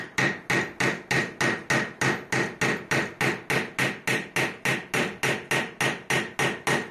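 Steady, rapid hammer blows, about three a second, of a 3D-printed resin hammer driving a large steel nail into a wooden block. Each strike is a sharp knock with a short metallic ring.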